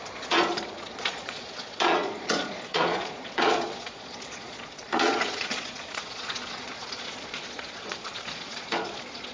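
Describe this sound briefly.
Bacon sizzling steadily in its grease on a Blackstone flat-top griddle, with repeated short clacks and scrapes of metal tongs on the steel cooktop as cooked strips are picked up.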